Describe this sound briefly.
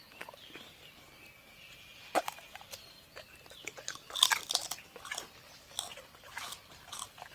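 A large dog crunching and chewing a snack.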